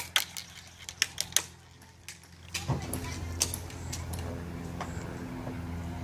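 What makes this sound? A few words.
motor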